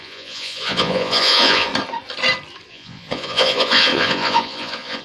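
Steel ladle stirring chicken curry in a metal pot, clinking and scraping against the pot in two bouts with a short pause between.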